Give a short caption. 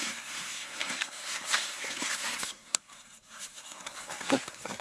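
Nylon backpack and its dry bag being handled: the drawstring cinched, the pack closed and shouldered, with irregular fabric rustling and a couple of sharp clicks.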